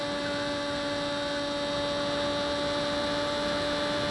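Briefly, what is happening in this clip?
Hubsan Spyhawk's electric motor and propeller whining steadily at cruise throttle, as heard from the camera on board the plane.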